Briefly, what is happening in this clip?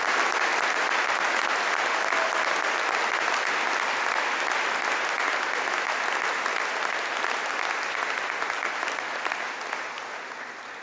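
Audience applause.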